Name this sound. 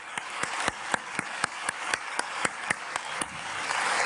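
applause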